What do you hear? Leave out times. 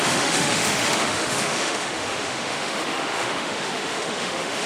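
Wind rushing over the microphone, mixed with the hiss and scrape of snowboards sliding and carving on grainy spring snow. It is a steady noisy rush that swells and eases as the riders speed up and turn.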